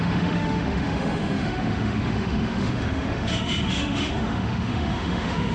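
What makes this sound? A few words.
wooden boards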